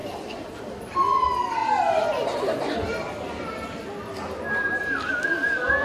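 Children's voices: one long drawn-out call falling in pitch about a second in, some scattered voices, and a high, slightly wavering held note near the end.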